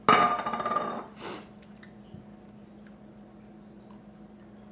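A man's loud, partly voiced exhale, starting suddenly about a third of a second in and lasting under a second, then a shorter breath. After that only a faint steady low hum remains.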